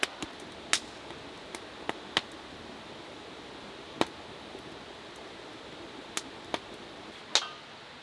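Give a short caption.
Metal camp cooking gear being handled: a steel grill grate and stainless table frame clinking and clattering in several close clusters of sharp knocks, over a steady hiss.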